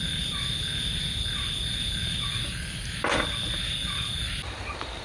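Insects trilling in one steady, high, even tone, with a single sharp knock about two and a half seconds in. The trill cuts off abruptly near the end.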